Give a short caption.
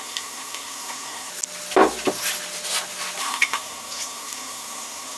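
Card model pieces handled and set down on a wooden tabletop: light taps and rustles.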